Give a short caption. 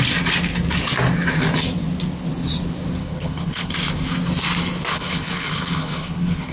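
Dry compressed baking soda crunching and crumbling in the hands.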